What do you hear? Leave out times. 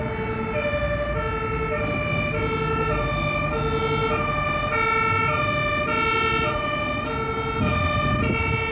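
German two-tone fire engine siren (Martinshorn) sounding a steady alternating low-high call as the fire engine approaches on an emergency run.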